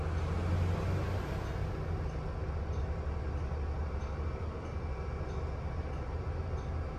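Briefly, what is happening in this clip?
Onboard a NovaBus LFS CNG city bus under way: its Cummins ISL-G 8.9-litre six-cylinder natural-gas engine drones steadily under road noise, heard from inside the cabin.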